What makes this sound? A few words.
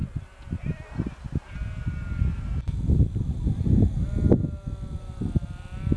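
sheep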